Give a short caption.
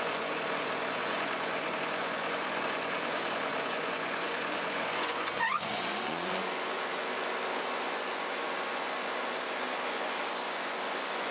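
Wood-Mizer LT40 Super Hydraulic portable sawmill's engine running steadily while the log is handled on the bed.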